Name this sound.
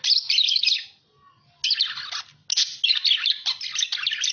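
budgerigar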